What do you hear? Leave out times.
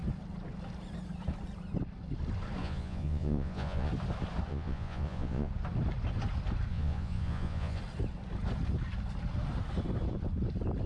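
Wind buffeting the microphone on a small boat at sea, with water slapping the hull and scattered short knocks over a steady low hum.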